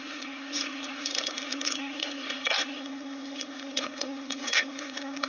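Plastic zip ties being fastened by hand: scattered light clicks and rattles, with one quick rising zip about halfway through as a tie is pulled tight. A faint steady hum runs underneath.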